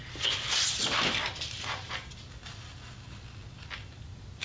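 Craft knife blade scratching through black cardstock as an edge is trimmed by hand: a cluster of short rasping strokes about half a second in, then a pause, and a few more brief strokes near the end.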